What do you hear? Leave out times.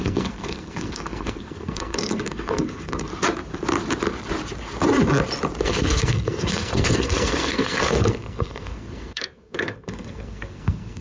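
Hands handling and unzipping a small red zippered pouch.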